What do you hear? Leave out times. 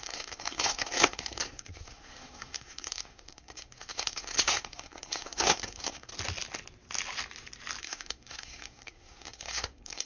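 Trading card pack wrappers being torn open and crinkled while stacks of cards are handled: a continuous run of irregular crackles, rustles and short tearing sounds.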